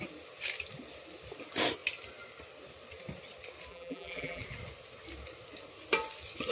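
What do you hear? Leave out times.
A metal spoon stirring onions frying in oil in a pressure cooker pot. It gives a handful of separate clinks and scrapes against the pot, over a faint sizzle.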